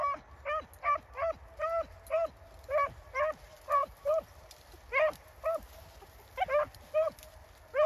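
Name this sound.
dog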